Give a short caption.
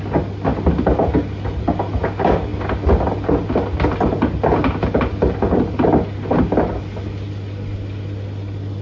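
Washing machine drum tumbling with an iPhone 11 loose inside.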